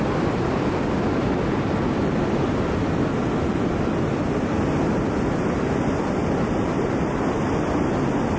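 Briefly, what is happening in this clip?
Heavy storm surf breaking and washing up the beach as a steady, unbroken rush of noise, with wind on the microphone.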